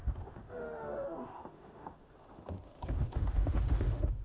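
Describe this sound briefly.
Wind gusting on the microphone and water slapping around a sit-on-top kayak at sea, with scattered small knocks.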